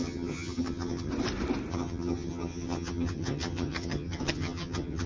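Guinea pig chewing a kale leaf: a quick, irregular run of small crunching clicks.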